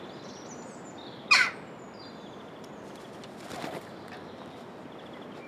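A jackdaw calls: one loud, short call about one and a half seconds in and a fainter one a couple of seconds later, over faint high chirping from other birds.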